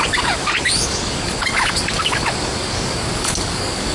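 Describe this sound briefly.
A steady drone of forest insects with high, even tones, broken by bulbul calls in short chattering bursts.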